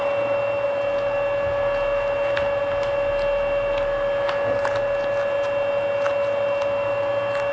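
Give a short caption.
Steady electrical hum at one pitch.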